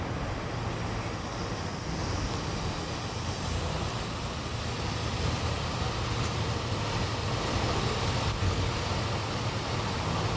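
Pickup truck's engine running with a steady low hum as the truck pulls up to the curb and idles close by; the sound drops away suddenly near the end.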